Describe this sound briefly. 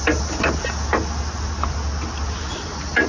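Irregular sharp knocks and clicks as a new metal engine motor mount is handled and pushed into place by hand in a car's engine bay.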